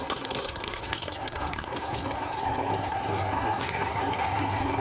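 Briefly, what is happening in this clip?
Twin-shaft shredder running with a steady motor and gearbox whine, its toothed cutters rattling and crunching against the cans fed into the hopper.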